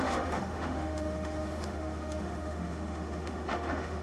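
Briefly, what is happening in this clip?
Tata Hitachi 220 excavator's diesel engine running steadily under load as it digs.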